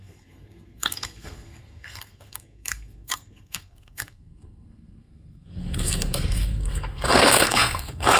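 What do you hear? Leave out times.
Clear jelly slime being handled and pressed by hand, crackling and popping with trapped air bubbles.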